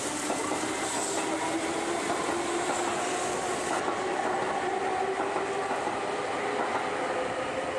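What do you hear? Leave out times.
Keihan electric train pulling away.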